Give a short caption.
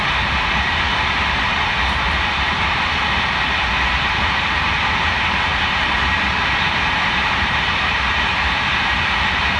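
Steady running noise of a passenger train heard from inside the carriage: a low rumble under a rushing hiss, unchanging throughout.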